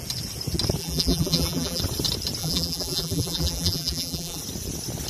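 Sea water lapping and sloshing against the rocks of a breakwater, an irregular churning sound.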